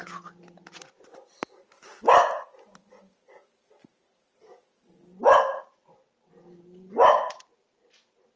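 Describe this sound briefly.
Dogs barking and growling.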